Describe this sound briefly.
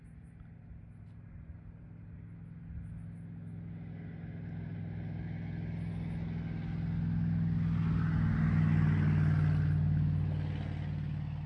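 A car driving past.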